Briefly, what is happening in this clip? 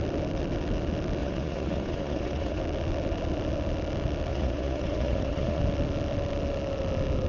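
Motorcycle engine running at road speed under wind and road noise.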